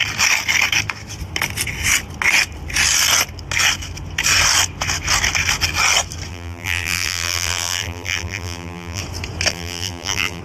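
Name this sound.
joint raker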